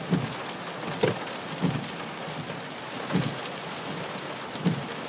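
Rain hissing on a car's windscreen and roof, heard from inside the car, with the windscreen wipers sweeping. A dull thud comes about every one and a half seconds as the wipers reach the end of each stroke.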